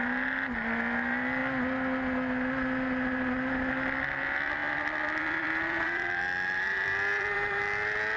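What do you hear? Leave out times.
Racing superbike engine at full race pace, heard from an onboard camera. The revs climb through the gears with short steps at each shift.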